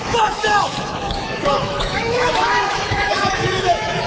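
A basketball being dribbled on a hardwood court in a large gym, with voices from players and spectators mixed in.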